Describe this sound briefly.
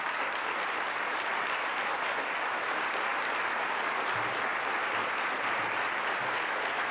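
Audience applauding.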